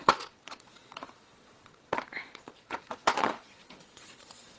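Handling noises from toy cards and plastic packaging being picked up and shuffled: a few short rustles and clicks. One comes about a second in, and the loudest cluster comes between two and three and a half seconds in.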